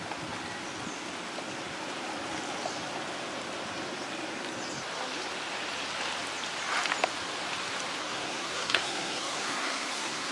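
A hand mixing and squeezing thick, wet prawn vada batter in a steel bowl: a steady squelching hiss broken by a few light clicks, the clearest about seven and nine seconds in.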